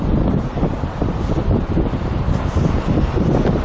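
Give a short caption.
Steady rumble of a car travelling at speed on an expressway, with wind buffeting the microphone in irregular gusts.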